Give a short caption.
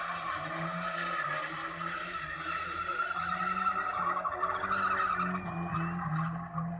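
Drift car sliding with its engine held at high revs and its tyres squealing in a continuous skid.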